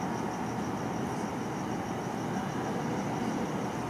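AnsaldoBreda P2550 light-rail train approaching through a tunnel: a steady low rumble with a faint, rapidly pulsing high tone above it.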